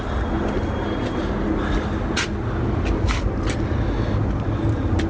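A motor vehicle engine running steadily with a low drone, with a few short, light clicks over it.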